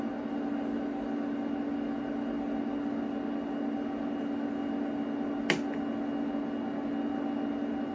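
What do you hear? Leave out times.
Steady hum of the cooling fans of running vintage HP test instruments.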